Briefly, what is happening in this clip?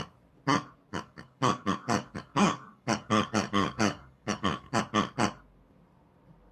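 Pig-like noises made with a human voice: many short, pitched calls one after another.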